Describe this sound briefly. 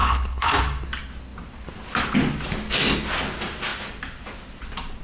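Computer keyboard keystrokes.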